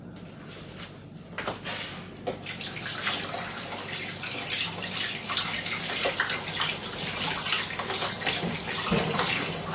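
Tap water running into a stainless-steel kitchen sink while hands are rinsed under it, with splashing. It starts about half a second in and gets louder about one and a half seconds in.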